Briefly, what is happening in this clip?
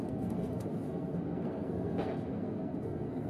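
JR East E231 series electric train running at speed, heard from inside its Green car.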